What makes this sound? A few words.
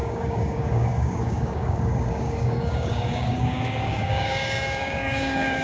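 RC plane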